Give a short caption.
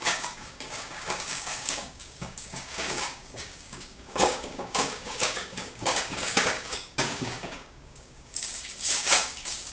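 Cardboard hobby box of trading-card packs being opened and its foil-wrapped packs handled and torn.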